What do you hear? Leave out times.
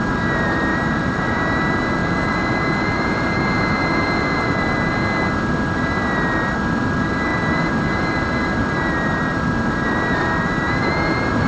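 Electric motor and propeller of a Bixler foam RC plane in flight, whining steadily with its pitch wavering slightly up and down as the throttle changes, over a constant rush of wind on the onboard microphone.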